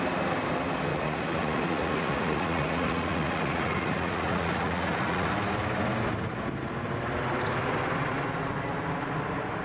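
Bell Boeing V-22 Osprey tiltrotor flying overhead in helicopter mode, its two proprotors and turboshaft engines making a steady, loud rotor drone with a fast low beat.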